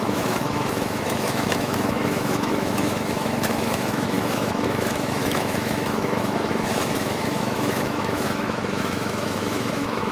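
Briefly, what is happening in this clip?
Parkside PBM 132 B1 petrol lawn mower's 132 cc four-stroke engine running steadily under load while mowing grass about 20 cm tall, working without trouble.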